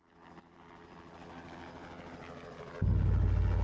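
A motor vehicle engine fades in from silence, its low hum slowly growing louder. About three seconds in, it cuts suddenly to a much louder, deep, steady engine rumble.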